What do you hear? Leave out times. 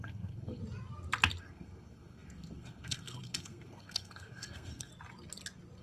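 Close-miked wet chewing of a mouthful of mutton and rice.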